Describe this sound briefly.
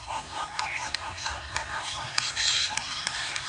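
High-pitched, wordless shouts and calls from young girls playing soccer.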